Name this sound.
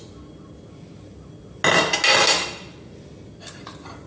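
dishes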